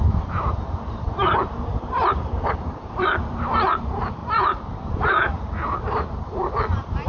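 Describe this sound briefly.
Several frogs croaking in a chorus.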